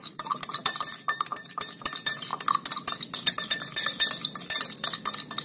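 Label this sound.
spoon stirring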